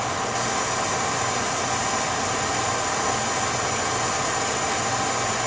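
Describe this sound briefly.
Steady hiss and hum with several constant high whining tones, unchanging throughout; no sound from the filmed scene itself, as the 8mm home movie is silent.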